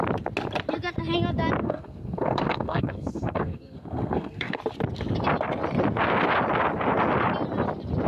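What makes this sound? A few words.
skateboard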